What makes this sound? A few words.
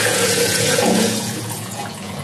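toilet cistern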